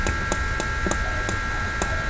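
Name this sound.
computer mouse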